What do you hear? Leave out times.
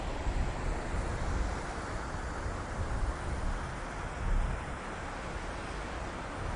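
Blizzard wind blowing steadily.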